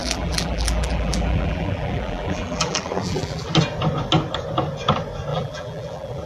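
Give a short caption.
Small metal clicks and clinks as a tubular key blank is handled, seated in the key-cutting machine's clamp and its screw knob tightened, over a faint steady hum.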